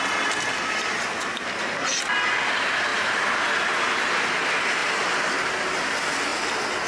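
Steady rushing background noise of a busy street, with one short knock about two seconds in.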